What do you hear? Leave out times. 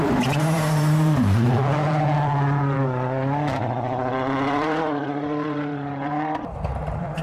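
Toyota Yaris WRC's 1.6-litre turbocharged four-cylinder rally engine at full throttle.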